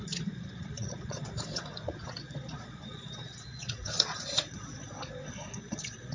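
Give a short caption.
Wet squelching and sticky clicking as bare fingers mix rice into runny dal on a steel plate, mixed with close-up chewing.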